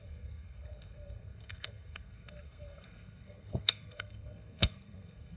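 Sharp clicks from a long-nosed gas barbecue lighter being worked while lighting a firelighter cube: a few light clicks, then two loud ones about a second apart in the second half. Low wind rumble on the microphone underneath.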